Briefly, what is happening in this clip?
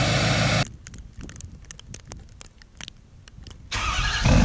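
Pickup truck cold start through an aftermarket exhaust: the engine cranks briefly, catches and runs at a loud, steady idle with a faint high whine rising in pitch.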